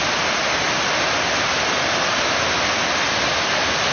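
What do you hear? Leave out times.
Loud, steady rush of water pouring over a stone dam's spillway and crashing into the pool below.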